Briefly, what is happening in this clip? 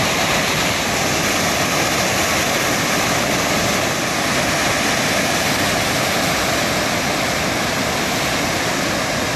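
Heavy ocean surf breaking and washing up the shore, a steady unbroken wash of whitewater noise.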